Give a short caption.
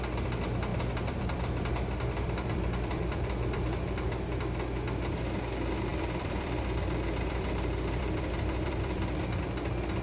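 Pot of water boiling hard on an electric hot plate: a steady bubbling over a constant low hum.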